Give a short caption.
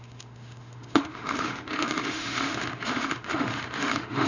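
Small plastic toy parts being handled and pressed together.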